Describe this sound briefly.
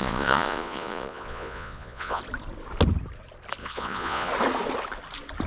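Kayak paddle strokes through calm water.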